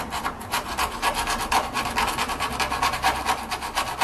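Needle file rasping back and forth in a freshly drilled hole in a car's sheet-steel body panel, taking the sharp edges off the hole. Quick, even strokes, several a second.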